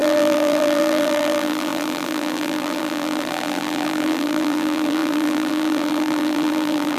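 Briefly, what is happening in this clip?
Biesse Rover B 4.40 FT CNC router running, its spindle holding a steady high whine as the head machines a panel, with higher tones switching on and off.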